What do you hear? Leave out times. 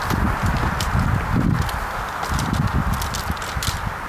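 Sword-and-shield sparring between two armoured fighters.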